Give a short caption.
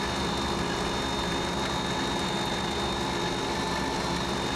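Ryobi battery-powered caulk gun's electric motor and gear drive running with a steady whine as it pushes out polyurethane adhesive.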